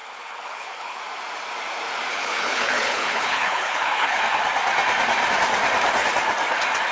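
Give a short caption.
Indian Railways WAP-7 electric locomotive and its LHB passenger coaches passing at speed.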